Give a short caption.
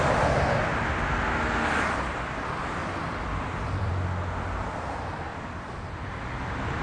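Road traffic at a junction.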